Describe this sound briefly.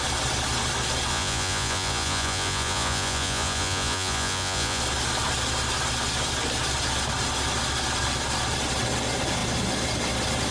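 Metal lathe running slowly in back gear at about 65 RPM while cutting a thread in steel: a steady motor and gear hum, with a few short sharp clicks.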